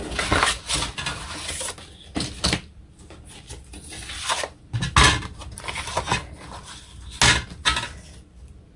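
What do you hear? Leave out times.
Paper and card being handled and rubbed: irregular rustling and scraping.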